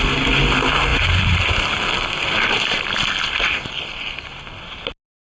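Mountain bike tyres rolling on asphalt, with wind noise on a moving microphone. The noise swells about a second in, has a few light clicks, then fades and cuts off abruptly near the end.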